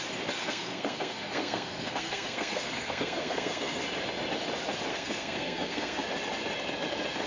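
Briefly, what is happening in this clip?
Freight train of covered hopper cars and flatcars rolling past close by, the wagon wheels clacking over the rails in a steady rhythm over a continuous rumble.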